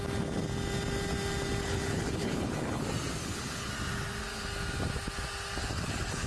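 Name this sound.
CNC router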